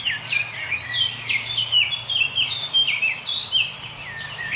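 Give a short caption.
Many birds chirping and calling at once, a dense, continuous chatter of short high chirps, with a faint low hum underneath.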